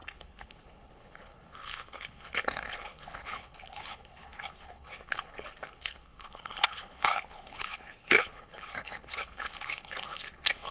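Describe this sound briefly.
Close-miked chewing and biting of McDonald's fast food, mostly French fries.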